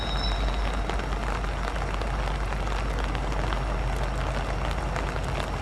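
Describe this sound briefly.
Union Pacific diesel-electric locomotives leading a freight train at low speed, their engines giving a steady low rumble under an even hiss of rain.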